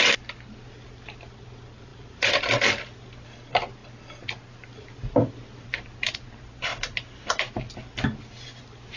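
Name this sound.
granola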